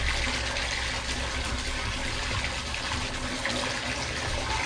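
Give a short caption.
Water from a garden hose nozzle pouring into a plastic bucket as it fills, a steady rushing splash.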